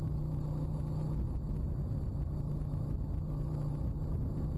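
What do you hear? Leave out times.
Honda quad's single-cylinder four-stroke engine running steadily at an even, low speed while riding over rough grassy ground, a constant drone with rumble beneath.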